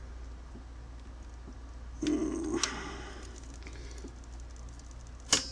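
Vise-grip locking pliers being worked onto a broken steel screw in a sewing machine's casting: a scraping metal rustle with a click about two and a half seconds in, then a single sharp metallic click near the end.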